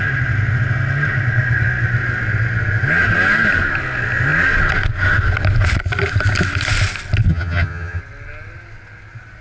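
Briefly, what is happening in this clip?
Ski-Doo snowmobile engine revving up and falling back again and again as it runs along the trail.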